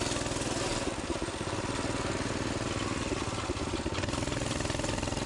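Mini bike's small engine running steadily as it is ridden over rough grassy ground.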